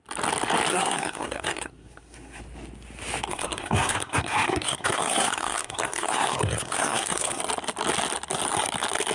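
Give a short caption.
Thin clear plastic bag crinkling and rustling as hands work it off a rotary electric shaver, with many small crackles.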